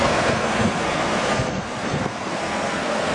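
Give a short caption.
Loud, steady rush of water cascading over rocks at the lip of a waterfall.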